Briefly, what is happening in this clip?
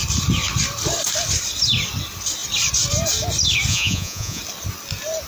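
Low, uneven rumble of wind on the microphone, with faint short bird chirps now and then.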